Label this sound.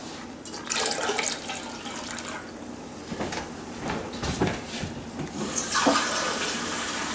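faucet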